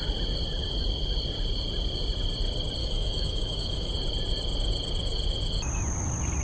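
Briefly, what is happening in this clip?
Pond chorus at dusk: deep bullfrog calls over a steady high insect drone that shifts pitch a few times.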